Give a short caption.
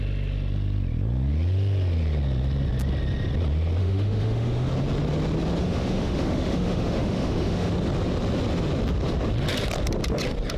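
Motorcycle engine running under way.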